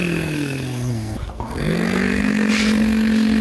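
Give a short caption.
A child imitating a truck engine with the voice: a long hummed engine noise that rises and falls in pitch.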